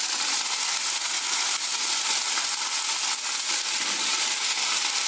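Cauliflower florets and potato pieces, still wet from a wash in turmeric water, sizzling in hot oil in a nonstick kadai: a loud, steady hiss with many small crackles.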